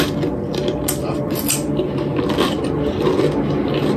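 Close-up chewing of a mouthful of Doritos tortilla chips: irregular crisp crunches.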